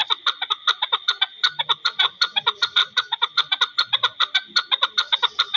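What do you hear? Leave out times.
Chukar partridge giving its long rallying call.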